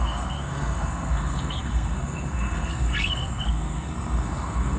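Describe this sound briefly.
Javan mynas calling.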